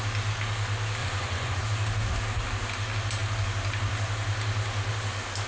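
A steady low hum with a few faint, light clicks as a small spatula scrapes and taps colouring from a small cup into a glass beaker.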